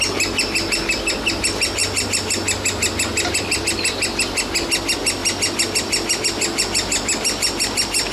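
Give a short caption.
Great spotted woodpecker nestlings begging from inside the nest hole.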